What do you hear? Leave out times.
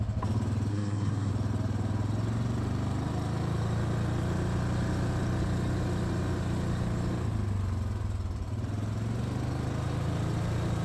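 ATV engine running steadily at low trail speed, its note easing off and picking back up a few times with the throttle.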